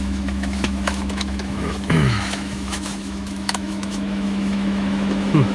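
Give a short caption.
A steady low hum runs throughout, with scattered light clicks and handling sounds of tool packaging and a few brief voice sounds.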